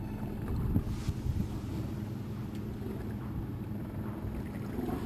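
A boat engine running steadily under loud wind buffeting the microphone on open sea, with a low thump about half a second in and a brief hiss near the end.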